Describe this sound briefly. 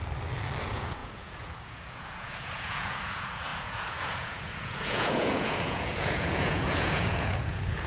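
Twin afterburning turbofan engines of Su-35S fighter jets at takeoff thrust, a loud jet rumble.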